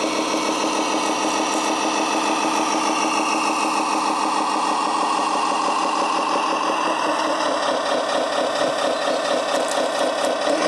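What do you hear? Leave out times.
Motors of a model turntable-ladder fire truck running continuously, a machine whine whose pitch shifts several times as the ladder's movements change.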